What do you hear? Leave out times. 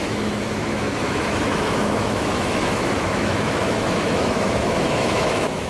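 Expressway traffic passing: a steady rush of tyres and engines.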